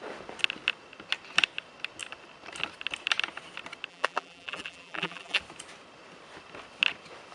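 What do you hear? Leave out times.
Light metallic clicks and clinks of steel handcuffs and chain being handled, scattered and irregular.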